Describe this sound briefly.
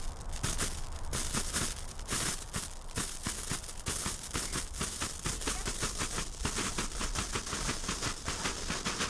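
Small cone fountain firework burning.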